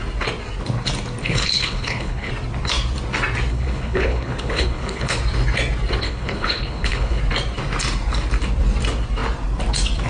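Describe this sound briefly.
Close-up eating sounds: crisp bites into and chewing of pan-fried flatbread, with many irregular sharp clicks and a spoon clinking against a glass bowl of dipping sauce.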